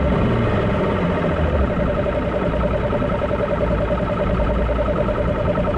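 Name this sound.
outboard motor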